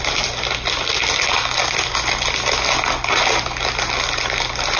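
Plastic snack bag crinkling as it is gripped, tugged and twisted by hand, without tearing open.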